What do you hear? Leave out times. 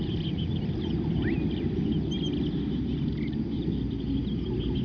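Wild birds giving scattered short, rising chirps and whistles over a steady high thin hum.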